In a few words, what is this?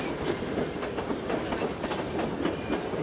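train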